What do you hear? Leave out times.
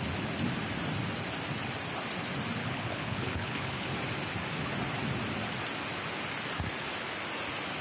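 Steady rain falling on a wet paved yard, an even hiss.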